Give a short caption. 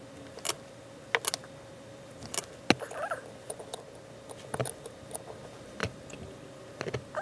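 Scattered small clicks, taps and scrapes as hands and tools handle a tiny camera circuit board in a spring-clamped metal PCB holder.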